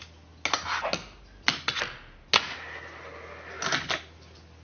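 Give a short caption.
A fingerboard's deck and wheels clacking sharply on a tabletop and a ledge, about a dozen irregular clicks from repeated nollie heelflip 5-0 grind attempts.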